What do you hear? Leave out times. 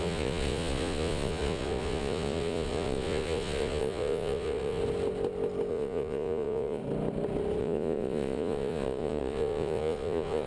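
Dirt bike engine running on a trail ride, heard close up from a camera on the bike, its pitch rising and falling as the throttle changes.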